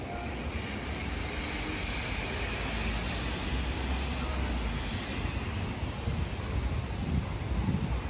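Street traffic noise: a vehicle passes with a steady rushing sound, and a low rumble swells near the end.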